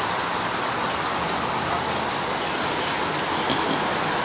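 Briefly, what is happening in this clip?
Steady road traffic noise at a street intersection: a low, even rumble of cars with no distinct single vehicle standing out.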